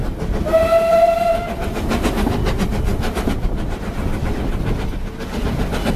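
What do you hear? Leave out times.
Steam-hauled narrow-gauge train heard from inside a carriage at the open window: a steady rumble and clatter of wheels on the rails.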